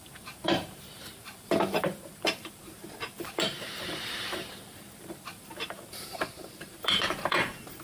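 Metal clicks and knocks as a spiral-finned aluminium exhaust muffler is handled and offered up to the exhaust port and studs of a Victa mower engine. A brief scraping rustle comes about halfway through, and a quick cluster of knocks comes near the end.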